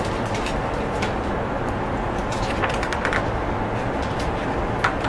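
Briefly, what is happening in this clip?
Pages of a picture book being turned and handled.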